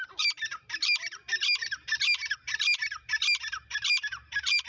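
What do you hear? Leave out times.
Grey francolin calling.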